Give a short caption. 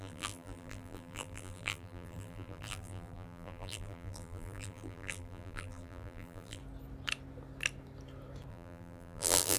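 Close-miked eating of chicken liver and gizzard curry with rice.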